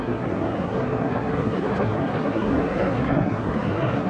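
Distant aerial fireworks shells bursting in a dense barrage, their bangs merging into one loud, steady rumble with no single report standing out.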